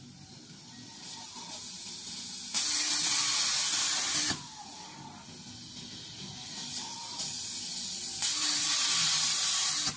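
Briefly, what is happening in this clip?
CNC metal-cutting machine cutting 2 mm thin metal plate.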